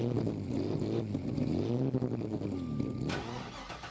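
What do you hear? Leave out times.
Several car engines revved one after another, with abrupt changes between them. First a 1971 De Tomaso Pantera's 5.8-litre V8 is blipped repeatedly, the pitch rising and falling with each rev.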